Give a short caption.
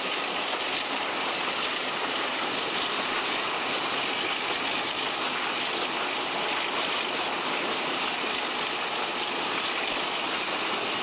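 Steady running noise of an Alco RS-8 diesel locomotive (OSE class A.201) hauling its train, heard out of the cab's side window: engine and wheels on rail together.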